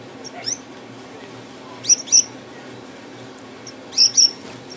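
Caged finch giving short, sharp high chirps: one about half a second in, a quick pair about two seconds in, and another pair near the end, over a steady low hum.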